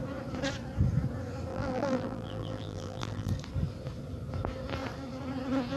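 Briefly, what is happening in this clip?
Asian honeybees (Apis cerana) buzzing around an open hive.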